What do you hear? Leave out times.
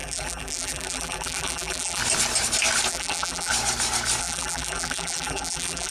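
Wire whisk beating all-purpose flour into turkey-neck cooking liquid in a nonstick saucepan: rapid, even strokes of the wires scraping and rubbing against the pan, the first stage of a flour-thickened gravy.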